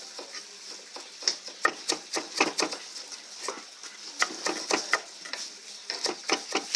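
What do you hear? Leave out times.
Knives chopping mustard greens against a wooden board.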